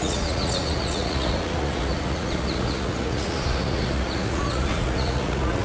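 Birds chirping in quick, high twitters, over a steady low background rumble.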